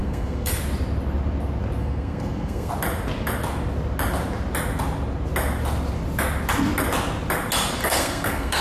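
Table tennis rally: the celluloid ball clicking off the paddles and bouncing on the table, the hits sparse at first and coming close together in the second half. A steady low hum sits underneath.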